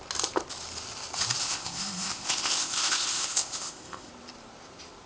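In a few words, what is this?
wrapper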